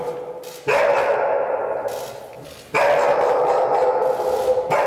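Akita Inu dog barking loudly in long, drawn-out calls, about one every two seconds, each starting sharply and fading away.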